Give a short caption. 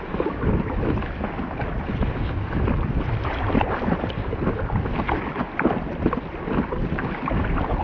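Wind buffeting the microphone over water splashing against an Intex Challenger K1 inflatable kayak heading into the wind.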